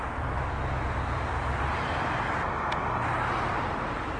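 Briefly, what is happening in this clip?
Street traffic.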